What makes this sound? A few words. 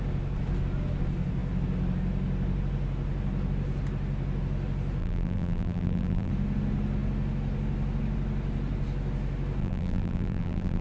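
engine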